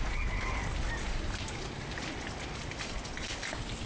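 Water from a hose spattering onto a motorbike and the wet ground, with a few sharp clicks near the end.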